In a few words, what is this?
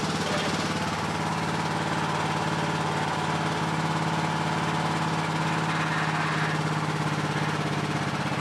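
lawn tractor engine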